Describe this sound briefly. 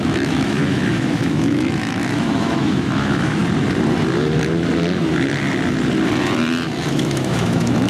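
Several motocross bikes' engines revving hard through gear changes, their pitches rising and falling over one another as they pass.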